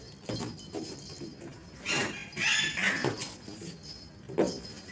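Young goat kid giving a few short, high-pitched cries about two to three seconds in, among brief sharp sounds.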